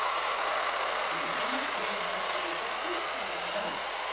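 Trix HO-scale model electric locomotive hauling LSM ICR coaches past, a steady whir of its small motor and wheels running along the track.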